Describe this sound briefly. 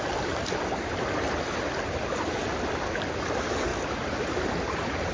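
Fast creek water rushing over a rocky riffle, a steady wash of sound, with a few faint sharp clicks scattered through it.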